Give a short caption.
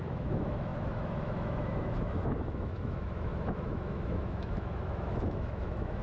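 Open golf cart driving along a paved path: a steady rumble of motor and tyres with wind buffeting the microphone.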